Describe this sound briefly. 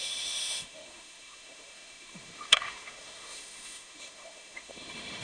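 Scuba diver breathing through a regulator underwater.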